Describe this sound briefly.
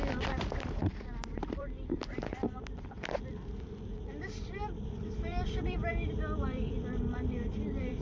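Low, steady road rumble inside a moving car's cabin, with voices heard over it at intervals.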